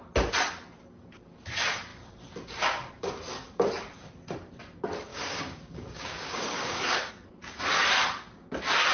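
Square-notch steel trowel scraping modified thinset mortar across a shower base in a series of separate strokes. The longest and loudest strokes come near the end, and there is one sharp knock just after the start.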